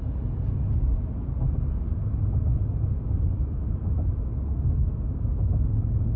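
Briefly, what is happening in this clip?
Steady low road and engine rumble heard from inside a moving car's cabin.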